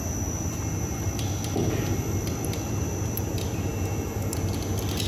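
SuperbMelt hollow pipe welding machine running, a steady low hum from its drive as the forming rollers draw gold strip through. A single knock comes about one and a half seconds in, with a few faint light ticks after it.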